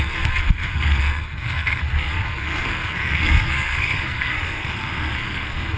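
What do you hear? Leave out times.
Wind buffeting a helmet-mounted camera's microphone and tyres rolling over dirt and gravel as a mountain bike descends at speed; the rush swells and eases with the terrain.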